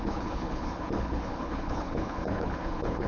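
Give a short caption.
Marker pen writing on a whiteboard: a string of short strokes and taps as letters are drawn, over a steady low hum in the room.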